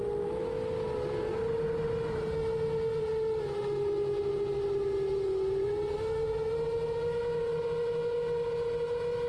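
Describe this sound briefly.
iFlight Chimera7 FPV quadcopter's brushless motors and propellers whining in flight, the pitch sinking and rising a little as the throttle changes.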